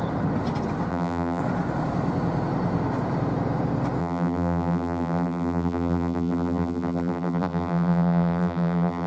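Steady engine drone and road noise of a vehicle driving along a road, heard from inside the vehicle.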